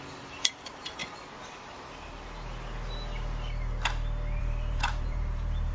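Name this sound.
clock tick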